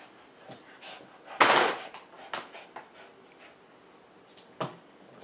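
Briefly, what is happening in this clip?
A small dog and a cat play-fighting: scuffling and rustling.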